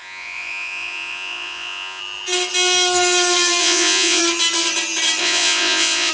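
Low-powered hand-held rotary tool starting up, its motor whine rising in pitch, then its small diamond disc grinding into the edge of toughened glass from about two seconds in: a loud, gritty scraping over the steady whine.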